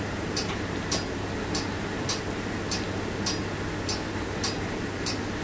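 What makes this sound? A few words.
ticking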